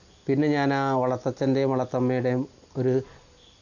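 A man speaking in short phrases, with pauses at the start and near the end. Under it a faint, steady high-pitched whine runs throughout.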